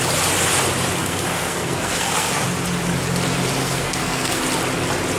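Motorboat engine running steadily at speed as an unmanned runaway boat circles, its low hum mixed with wind noise on the microphone.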